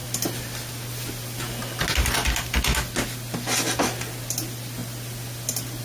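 Typing on a computer keyboard: a quick run of keystrokes about two seconds in, then a few scattered key presses, over a low steady hum.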